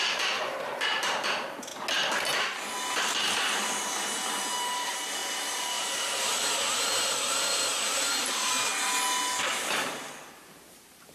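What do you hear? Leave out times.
Hand tools working metal.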